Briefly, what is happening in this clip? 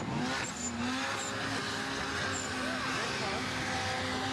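High-boost turbocharged Toyota engine held at high revs during a burnout, the revs rising and falling again and again over the constant squeal and hiss of spinning rear tyres.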